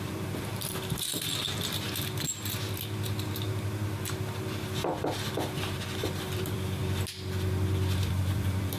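Small metal clicks and taps of a small screwdriver working the side set screw of a GX16 circular connector and handling its metal shell, in scattered bursts. A steady low hum runs underneath.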